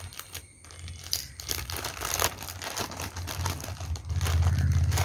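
Clear plastic garment bag crinkling and rustling as it is snipped with scissors and pulled open by hand. A low rumble comes in about four seconds in and is the loudest sound near the end.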